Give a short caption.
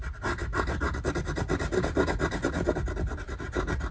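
Crayon scribbling rapidly back and forth on paper, colouring in a large area, with a couple of brief pauses in the strokes late on.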